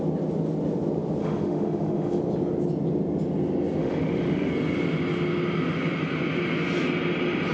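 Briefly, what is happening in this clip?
Large gong held in a continuous drone by steady mallet playing.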